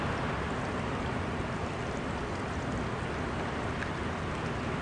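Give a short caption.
Steady rushing noise of moving water.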